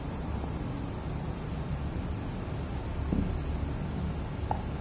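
Steady low rumble of background noise with no speech, with a couple of faint short sounds in the second half.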